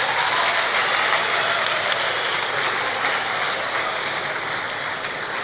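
Large audience applauding: a steady, even clatter of many hands clapping that slowly eases off.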